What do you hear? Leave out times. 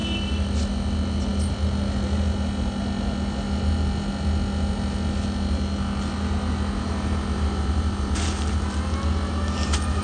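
Steady low hum throughout, with a few short rustles of fabric being handled.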